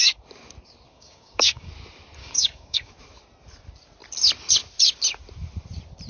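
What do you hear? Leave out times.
Florida scrub-jay calling: a quick series of short, sharp high notes, often in pairs.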